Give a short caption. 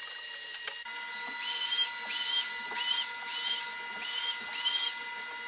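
Electric power tools running with a steady motor whine, switching between tools as they cut into a 3/4 in MDF sheet.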